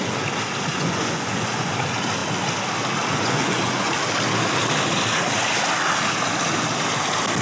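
Steady rush of running water from a small mountain stream.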